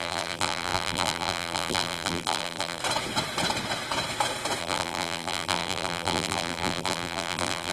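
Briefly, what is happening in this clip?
Class 50 diesel locomotive's English Electric 16-cylinder engine running at idle, warming up after a cold start in sub-zero temperatures, with a steady rapid firing rhythm and exhaust hiss.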